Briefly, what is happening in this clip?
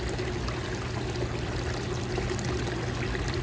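Water from a small koi-pond waterfall spilling over rocks into the pond, a steady trickling and splashing that never changes.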